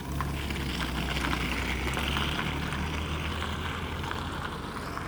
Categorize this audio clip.
Soundscapes > Urban